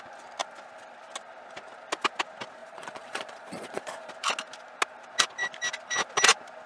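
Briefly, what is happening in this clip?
Scattered clicks, taps and light metallic clinks of circuit boards, cable connectors and the sheet-metal chassis of an AV receiver being handled during reassembly.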